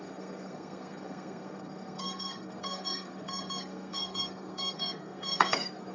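Cooking timer beeping in short repeated double beeps, about one and a half a second, signalling that the five-minute simmer is over. Two brief sharper sounds follow near the end as the beeping stops.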